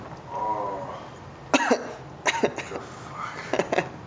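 A man coughing and groaning in pain from a gunshot wound: a drawn-out groan, then short, sharp coughs and gasps, the loudest a little under two seconds in.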